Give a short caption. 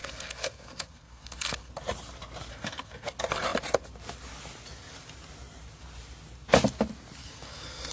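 Packaging of baseball card packs being torn open and crinkled by hand: an irregular run of rustles and crackles.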